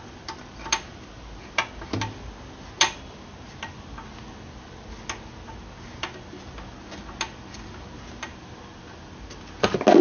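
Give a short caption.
Scattered light metallic clicks and taps of hand tools and small parts against a Harley-Davidson Ironhead Sportster engine case while the oil pump is fitted and its bolts started with a hex driver.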